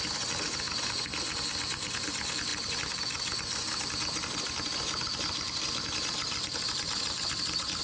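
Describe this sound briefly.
Vacuum pump motor running steadily, pulling a vacuum on a Ford engine's crankcase so the oil stays in while the drain plug is out.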